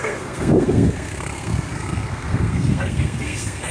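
Wind rumbling on the microphone of a camera moving along a road, with a loud gust about a second in.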